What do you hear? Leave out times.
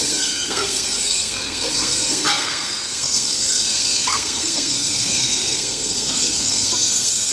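QTJ4-25D automatic concrete block making machine and its feed conveyor running.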